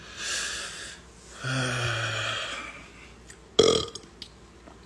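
A man burps once, a drawn-out low burp lasting about a second, while drinking from a soda can. A short, loud sound follows just before four seconds in.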